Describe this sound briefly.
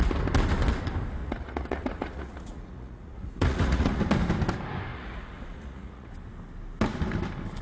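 Aerial fireworks bursting.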